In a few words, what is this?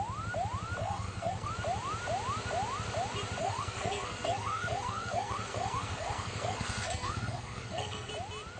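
siren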